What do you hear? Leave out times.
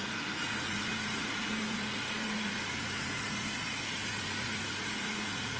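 Car engine idling, heard from inside the cabin: a steady low hum with an even hiss over it.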